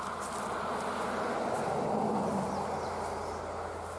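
A road vehicle passing: a steady rushing that swells to a peak about two seconds in and then fades.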